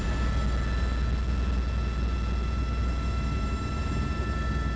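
Helicopter heard from inside the cabin in flight: a loud, steady low drone of engine and rotor with a steady high whine over it.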